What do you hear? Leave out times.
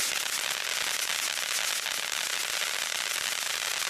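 A 200 g ground fountain firework burning: a steady rushing hiss from its spark jet, packed with fast crackles and pops.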